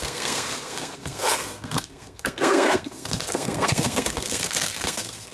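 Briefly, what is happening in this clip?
Clear plastic shrink wrap being torn and crinkled off a sealed trading-card box. There are a few sharp rips.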